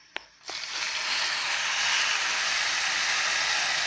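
Tamarind extract poured into hot sesame oil and tempering in a frying pan: a loud sizzling hiss that starts suddenly just under a second in and keeps going steadily.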